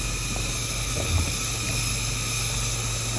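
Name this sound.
SUV engine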